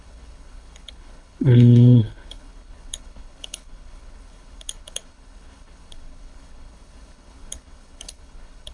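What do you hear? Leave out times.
Computer mouse buttons clicking: a scattering of sharp single clicks, irregularly spaced, over a faint low hum.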